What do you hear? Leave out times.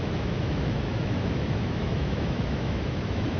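A waterfall plunging into the creek at its foot, heard close up: a steady, loud rush of falling water.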